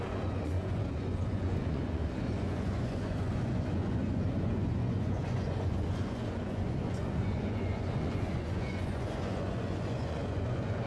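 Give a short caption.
Union Pacific double-stack container train's well cars rolling past close by: steady rolling noise of wheels on rail.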